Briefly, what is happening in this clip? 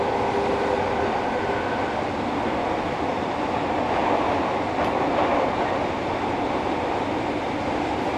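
Running noise inside a Fukuoka City Subway 1000N series car, fitted with Hitachi 3-level IGBT-VVVF control, as it travels through a tunnel: a loud, steady roar of wheels and running gear. Faint whining tones come and go over it.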